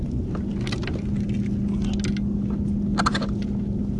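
Handling noise as a king salmon is hoisted on a Boga Grip lip-gripper: a few sharp clicks and light metallic rattles, the loudest about three seconds in. Under them runs a steady low hum.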